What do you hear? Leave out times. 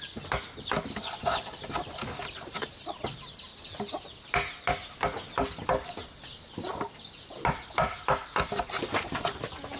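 Wooden mallet knocking a chisel through the wall of a green bamboo tube, in short runs of quick sharp strikes with pauses between.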